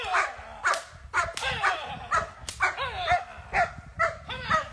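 German Shepherd barking over and over, about two to three short barks a second.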